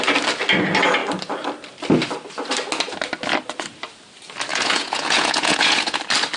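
Thin clear plastic bags crinkling and rustling as they are handled, with the small hard plastic toy parts inside clicking and rattling. There is a short lull about four seconds in.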